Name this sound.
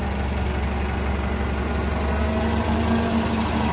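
bus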